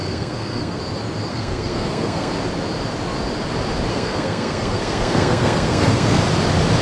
Masunte (Mazunte), beach atmo
recorded from the balcony of our cabana in Mazunte. Close to punta cometa